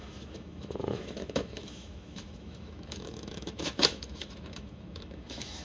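Cardboard box being handled and its pull-tab flaps worked open: soft scrapes and rustling with scattered sharp clicks, the sharpest about three and a half seconds in.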